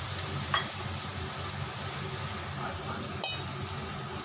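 Tamarind paste sizzling gently in hot oil in a steel pan, over a steady low hum. Two sharp metal clinks of a utensil against the pan stand out, one under a second in and a louder one past the three-second mark.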